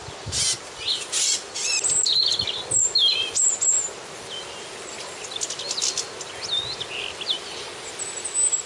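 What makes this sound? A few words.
songbird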